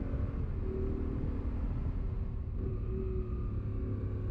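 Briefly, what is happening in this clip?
Motorcycle engine heard from on the bike while riding, the revs rising and falling again and again through gear changes and slowing down, over a steady low rumble.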